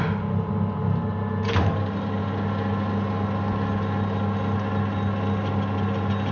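Metal lathe running, its motor and gears giving a steady hum as the chuck spins. A sharp click sounds about one and a half seconds in.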